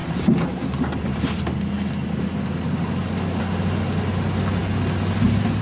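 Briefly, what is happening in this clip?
A boat riding on its trailer behind a towing pickup truck: loose knocks and rattles from the hull and fittings.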